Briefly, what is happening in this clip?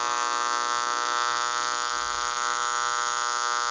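AC TIG welding arc on 6061-T6 aluminum from a Longevity TigWeld 200EX at about 125 amps.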